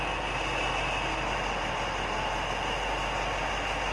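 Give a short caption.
Large mining haul truck's diesel engine running steadily as the truck is manoeuvred slowly.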